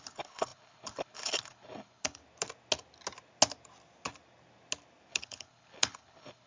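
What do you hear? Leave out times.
Typing on a slim, low-profile white keyboard.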